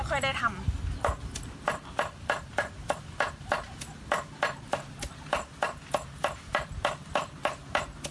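Knife chopping vegetables on a cutting board, steady even strokes about three or four a second, starting about a second in. The vegetables are being cut up for pickling.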